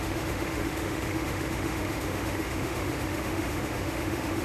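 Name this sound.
truck engine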